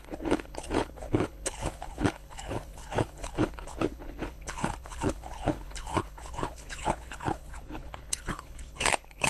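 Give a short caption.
Slabs of frosted ice being bitten and chewed up close.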